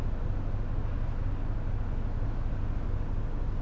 recorded on night ferry travemuende - trelleborg, july 19 to 20, 2008.
Dassow, Germany